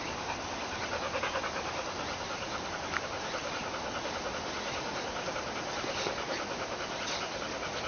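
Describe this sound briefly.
Golden retriever puppy panting rapidly as it digs in sandy soil, its paws scratching at the dirt.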